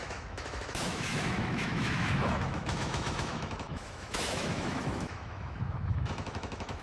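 Bursts of rapid gunfire, volleys of quick cracks like machine-gun fire, coming in several separate bursts.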